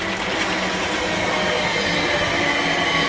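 South Western Railway Class 455 electric multiple unit running in along the platform: the electric traction motors whine in several steady tones that shift slowly in pitch, over the rumble of the wheels on the rails. It gets louder as the train draws near.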